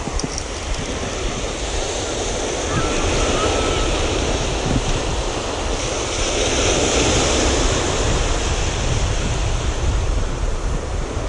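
Ocean surf washing over a shoreline reef, with wind buffeting the microphone; the wash swells louder about six and a half seconds in.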